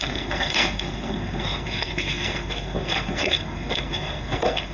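A snap-on plastic lid being worked loose from a polystyrene deli cup by hand. A few faint creaks and clicks, the sharpest about half a second in and again near the end.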